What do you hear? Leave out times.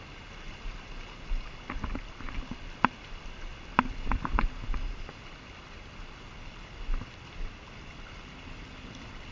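River current running steadily over riffles.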